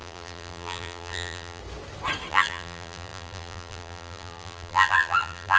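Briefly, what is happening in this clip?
A dog barking in short bursts.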